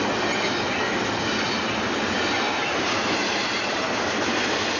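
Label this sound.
freight train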